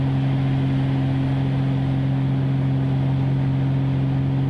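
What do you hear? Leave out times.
Aerobatic propeller plane's engine and propeller droning at a constant pitch, with a steady rushing noise under it.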